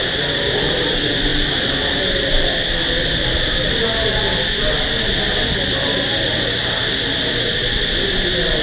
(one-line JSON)
{"title": "Angkor Vat", "date": "2006-03-27 15:20:00", "description": "Crickets around the temple.", "latitude": "13.41", "longitude": "103.87", "altitude": "40", "timezone": "Asia/Phnom_Penh"}